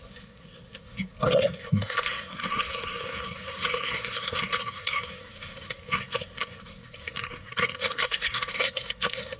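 A knock about one and a half seconds in. Then a plastic bag of shredded coconut crinkles and rustles for several seconds, with scattered ticks, as the coconut is shaken out into a steel mixing bowl. It tails off near the end.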